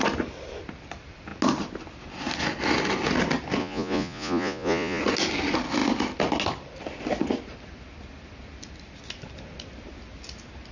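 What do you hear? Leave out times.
A box cutter scratches and clicks as it slits the packing tape on a cardboard shipping box.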